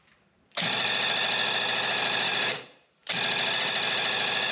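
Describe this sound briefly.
Graco Ultimate QuickShot airless paint sprayer's pump buzzing in bursts as the gun trigger is pulled and released while it sprays primer.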